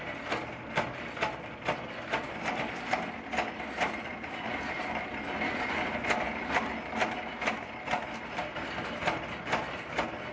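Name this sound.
press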